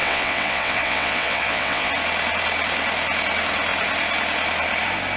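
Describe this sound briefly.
The 48 hp Yanmar diesel engine of a tracked post driver, running steadily.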